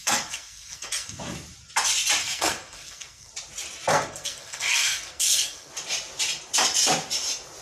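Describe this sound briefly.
A floor mop worked over a wet cement floor.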